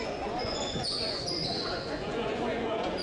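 Gym ambience on a hardwood basketball court during a stoppage: a dull bounce-like thud just after the start, distant players' voices murmuring in the echoing hall, and a few short high-pitched squeaks, loudest about a second in.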